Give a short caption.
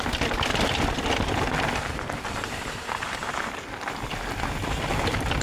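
Mountain bike rolling fast down a rough, hand-cut dirt trail: tyres crunching over dirt and rocks with a constant patter of clicks and rattles from the bike.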